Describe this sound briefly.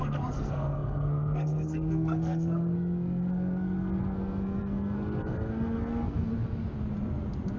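Motortech-tuned McLaren 540C's twin-turbo V8 heard from inside the cabin at track speed. The engine note climbs under acceleration and falls off on lift and braking, again and again through the corners, with quick drops in pitch at gear changes.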